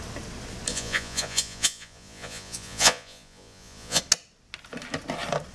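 Hard plastic toy parts of a Play-Doh sled playset being handled: irregular sharp clicks and taps of plastic, the loudest about three seconds in.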